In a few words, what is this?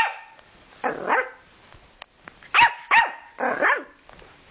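dog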